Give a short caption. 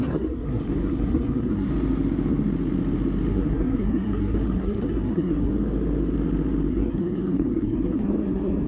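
BMW S1000RR's inline-four engine idling steadily.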